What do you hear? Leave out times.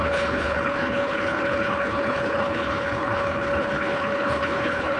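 Multipro MIG-MAG 200G SP inverter welding machine switched on and idling, not welding: a steady hum with fan noise and a constant mid-pitched whine.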